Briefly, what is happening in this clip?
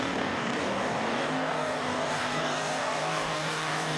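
Supercharged V8 dragster running at full throttle as it launches and pulls away down the drag strip, its engine pitch shifting through the run.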